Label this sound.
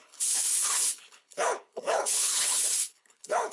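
air hose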